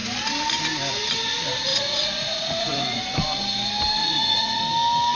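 Zip line trolley's pulleys running along the steel cable with a whine that rises steadily in pitch as the rider picks up speed. Two sharp clicks come about half a second in.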